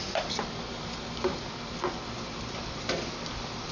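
Glass canning jars set into a water-bath canner with a metal jar lifter: a sharp clink about a third of a second in, then a few fainter knocks of glass against glass and the pot.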